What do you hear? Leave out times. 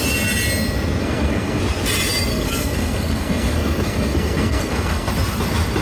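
Freight train boxcars rolling past with a steady low rumble of wheels on rail.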